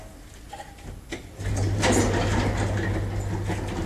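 Elevator running: a few light knocks, then about a second and a half in a loud, steady low hum with a rushing noise over it sets in and holds until near the end.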